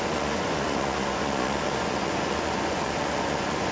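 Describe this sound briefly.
Light aircraft's piston engine and propeller heard from inside the cabin in cruising flight: a loud, steady drone with a hiss of rushing air.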